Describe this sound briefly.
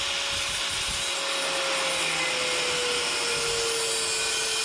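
Angle grinder with a cutting disc cutting through a 20 mm metal tube.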